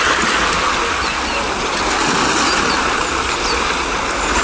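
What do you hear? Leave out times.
Nature ambience.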